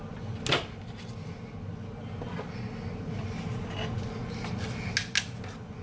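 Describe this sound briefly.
A metal spoon clinking and scraping against a baking powder can and a bowl as baking powder is scooped and measured: a scattered series of sharp clicks and taps over a steady low hum.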